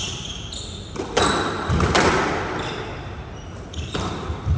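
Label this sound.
squash ball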